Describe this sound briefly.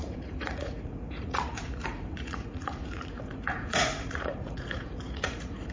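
Belgian Malinois gnawing on a beef rib bone: irregular crunches and cracks of teeth on bone, with a few much louder snaps scattered through.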